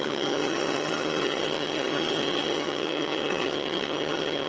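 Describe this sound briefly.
Steady whir of a fan-type electric motor running continuously, with a constant hum under an even rushing noise.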